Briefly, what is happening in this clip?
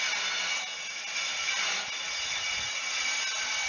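Cordless circular saw cutting through sheet steel, with a whine that climbs slightly in pitch as the blade settles into the cut.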